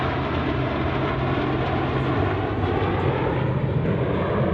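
Blue Angels F/A-18 Hornet jet engines running loud and steady overhead, a dense roar with a faint, slowly shifting pitch.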